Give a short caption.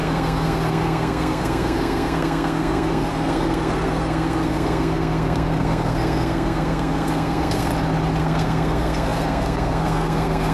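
Diesel engine of an Oshkosh HET 8x8 heavy wrecker running steadily at low speed as the truck pulls slowly forward, gradually getting quieter.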